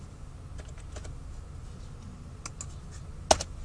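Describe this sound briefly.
Irregular clicks and taps of typing on a computer keyboard.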